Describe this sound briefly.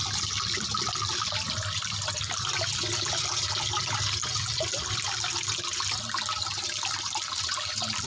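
Steady rush of running water in a catfish tank pond.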